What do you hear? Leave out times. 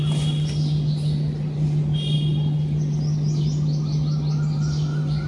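Small birds chirping and calling again and again over a steady low hum.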